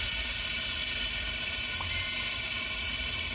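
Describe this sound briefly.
Compressed air rushing through a venturi-type coolant vacuum refill tool on the coolant reservoir as it draws a vacuum on the engine's cooling system.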